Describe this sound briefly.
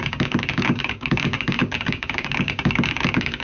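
Fast, continuous typing on a mechanical keyboard, a dense stream of keystroke clicks.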